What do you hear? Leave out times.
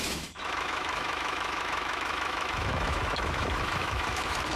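Engine sounds cut in and out with the edits.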